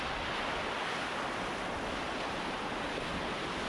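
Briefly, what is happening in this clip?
Whitewater rapids rushing, a loud, surging roar of churning water, with wind buffeting the microphone in low gusts.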